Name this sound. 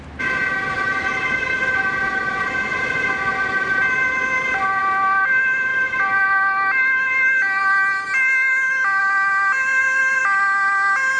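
siren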